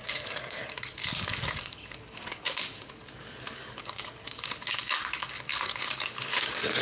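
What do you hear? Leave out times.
Foil wrapper of a Pokémon trading card booster pack being torn open and crinkled in the hands, a run of irregular crackles and rustles.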